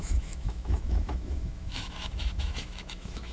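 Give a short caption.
Craft foam being handled and pressed on a work table.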